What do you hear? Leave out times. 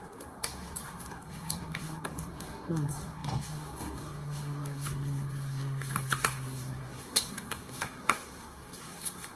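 Corn-dog batter being nibbled off a wooden stick: a scatter of small crisp clicks and crunches.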